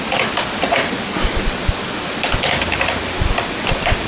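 Computer keyboard typing: a short run of keystrokes in the first second, then a longer run from a little past halfway, over a steady background hiss.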